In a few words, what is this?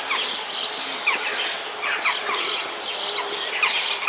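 birds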